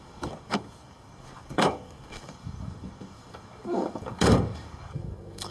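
A few light clicks, then a sharp knock about one and a half seconds in and a heavier, deeper thunk near the end: the handling and shutting of a 2024 Chevrolet Colorado pickup's door.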